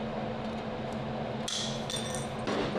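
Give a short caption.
Tin snips clicking through a sheet-steel repair patch.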